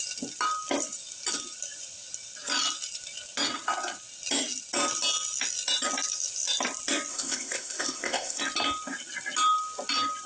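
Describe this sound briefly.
A utensil repeatedly scraping and knocking against a stainless steel pan as garlic cloves and shallots are stirred, many strokes leaving a short metallic ring, over a light sizzle of the garlic frying in oil.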